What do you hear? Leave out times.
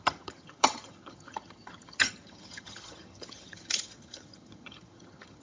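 A person eating close to the microphone: crisp bites and chewing, heard as many short, sharp crunches at uneven intervals.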